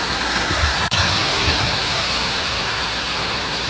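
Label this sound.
rain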